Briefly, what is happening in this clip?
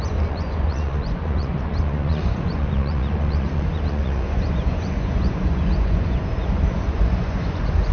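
Mallard ducklings peeping.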